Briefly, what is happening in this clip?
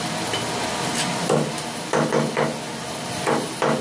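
Cleaver chopping through a skinned broiler chicken onto a wooden log chopping block: about a dozen sharp chops in quick clusters of two or three.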